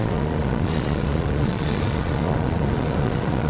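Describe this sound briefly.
Cousins Packaging Model 4100 rotary tower stretch wrapper running: a steady mechanical rumble with scattered clicks and knocks.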